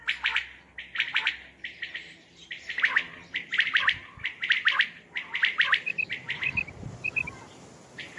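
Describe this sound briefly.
Common quail calling over and over: short, sharp, high calls in quick groups of several notes each.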